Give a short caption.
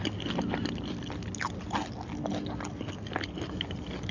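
Close-miked chewing and biting of a burger in a soft bun, with many irregular wet mouth clicks and smacks.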